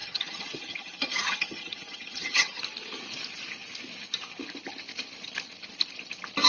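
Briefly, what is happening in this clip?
Metal spoon stirring thick chicken curry in a metal pan: irregular scrapes and clinks against the pan over a steady sizzling bubble.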